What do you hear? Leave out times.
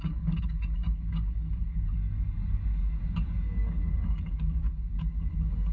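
Toyota rock crawler's engine running low and steady as the buggy drives over rock and dirt, heard from a camera mounted on the outside of the frame, with frequent knocks and rattles from the chassis as it goes.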